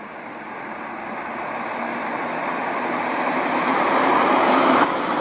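A car approaching on the road, its tyre and road noise growing steadily louder, then cutting off suddenly about five seconds in.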